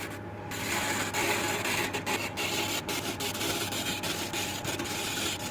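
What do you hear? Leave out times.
Wood lathe spinning a jackfruit vase blank while a hand-held turning tool cuts into the wood, a continuous rough scraping cut.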